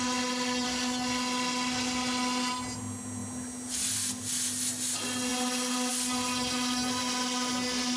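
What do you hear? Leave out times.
Leapion 1325 CNC router's spindle running at a steady high whine while its bit engraves letters into MDF, with the rasp of the cut over it. A few short, louder bursts of cutting noise stand out along the way.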